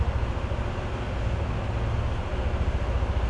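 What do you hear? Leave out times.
Steady low rumble of a vehicle on the move, road and engine noise with no distinct events.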